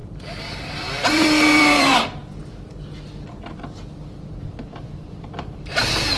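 Cordless drill-driver driving screws into a timber pad, in two runs of about two seconds each, a few seconds apart. The motor whine sags in pitch under load as each screw goes in.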